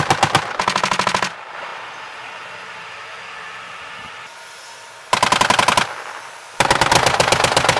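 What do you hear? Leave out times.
Machine guns on M1 Abrams tanks firing in bursts of rapid automatic fire, about eight bursts in all.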